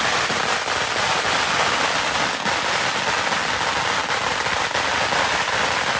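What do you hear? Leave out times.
A long string of firecrackers going off on the ground: a rapid, unbroken crackle of small bangs that keeps up at an even level throughout.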